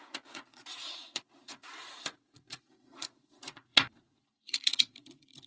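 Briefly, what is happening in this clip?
Small metal magnetic balls clicking and snapping together as strands of them are handled and joined, in irregular bursts of sharp clicks with stretches of rubbing and rolling noise between them.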